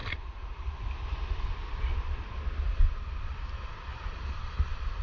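Wind buffeting the camera microphone, an uneven low rumble, over a faint steady rushing hiss.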